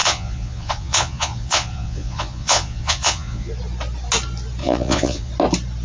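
Plastic Lego pieces clicking and clacking as a set is put together: a run of irregular sharp clicks, several close together in the second half.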